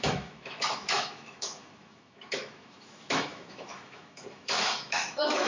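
Irregular sharp clicks and scrapes from a bathroom door's lock being worked with a coin to open it from outside.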